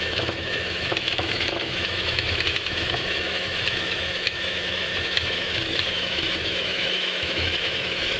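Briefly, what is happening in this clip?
Handheld electric mixer running steadily, its twin beaters whisking thick chocolate cake batter in a glass bowl.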